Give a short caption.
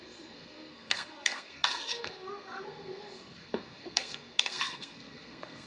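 A metal spoon clinking and scraping against a bowl and a tart pan as cooked apple pieces are spooned into the dough-lined pan. There are about a dozen sharp, irregular clinks.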